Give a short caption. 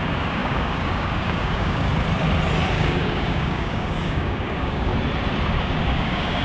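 Fast road traffic on a busy highway: a steady rumble and hiss of passing cars.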